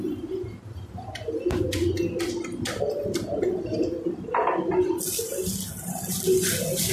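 A paratha is handled on a wooden board, with a sharp knock and a few light taps about one and a half seconds in. It is then laid on a hot iron tawa, and a steady sizzle with crackles starts about five seconds in.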